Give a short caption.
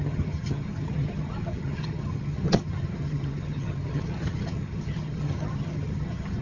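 Steady low drone inside a parked airliner's cabin, the air-conditioning and ventilation noise with a constant hum. A few sharp clicks sound.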